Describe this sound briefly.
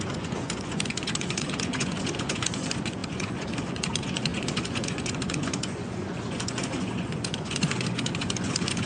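Fast typing on a Logitech computer keyboard: a steady stream of key clicks with a few brief pauses.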